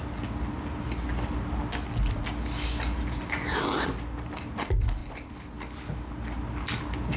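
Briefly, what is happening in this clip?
A person eating McDonald's McChicken sandwiches: scattered chewing, biting and crackling clicks, with a couple of low thumps, over a steady low hum.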